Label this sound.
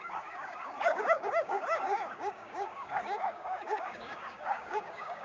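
dog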